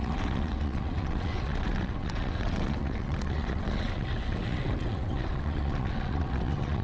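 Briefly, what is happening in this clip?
Wind rushing over the microphone of a camera on a racing bicycle at speed: a steady, loud, low rumble.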